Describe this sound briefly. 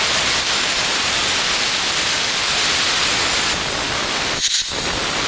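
Handheld electric angle grinders grinding white stone, running steadily with a high whine over a harsh gritty hiss.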